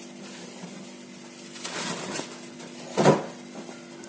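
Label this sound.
knock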